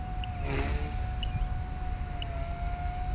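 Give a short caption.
Blade 180 CFX micro RC helicopter flying some way off: its brushless motor and rotors give a steady thin whine that wavers slightly in pitch as it manoeuvres, over a low rumble of wind on the microphone.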